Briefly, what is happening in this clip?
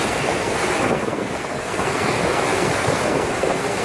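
Wind buffeting the microphone over the steady wash of sea waves, rising and falling in strength.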